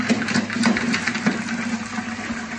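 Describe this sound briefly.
Hot frying oil bubbling and sizzling in a Broaster pressure fryer's cooking well as a freshly lifted basket of fried chicken drains over it.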